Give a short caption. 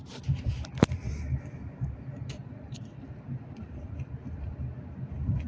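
Steady low rumble of road and engine noise inside a moving car's cabin, with a few sharp clicks.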